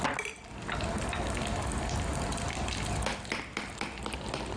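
Hot oil sizzling steadily as lentil batter dumplings (dahi bhallas) fry. A little past halfway, a spoon starts clicking rapidly against a bowl as the batter is mixed.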